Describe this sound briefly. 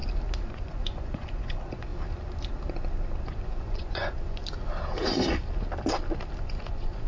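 Close-up chewing of chilled pineapple fruit jelly, soft and wet, with a few louder mouth sounds.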